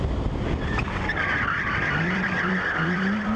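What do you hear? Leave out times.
BMW E30 M3 drift car's engine revving hard through a run of slides.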